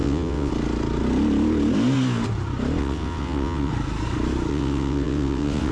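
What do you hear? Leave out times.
KTM EXC-F 350 single-cylinder four-stroke enduro motorcycle engine running loudly under load, its pitch rising and falling continually as the throttle opens and closes.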